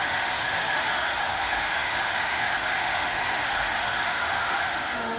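Handheld hair dryer running steadily: an even rushing blow with a faint, steady whine. It cuts in at the start and stops near the end.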